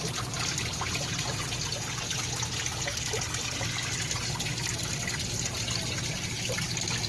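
Steady background noise like running or trickling water, with faint scattered ticks throughout.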